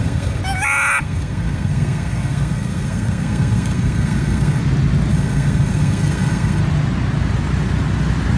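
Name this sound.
outdoor ambience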